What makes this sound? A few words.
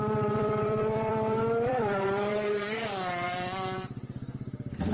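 motorcycle engine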